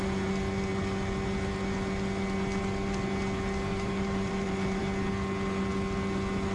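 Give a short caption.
Small pull-start outboard motor driving an inflatable boat at speed.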